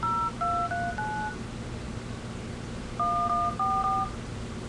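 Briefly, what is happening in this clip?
Touch-tone keypad tones as a phone number is dialled by hand.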